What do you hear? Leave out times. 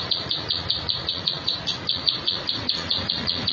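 A caged plain prinia (prenjak sawah) calling in a long, fast, steady run of high, evenly repeated notes.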